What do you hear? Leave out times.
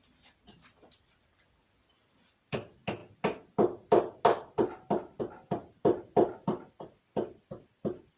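Wooden pestle pounding in a wooden mortar, crushing Maggi stock cubes.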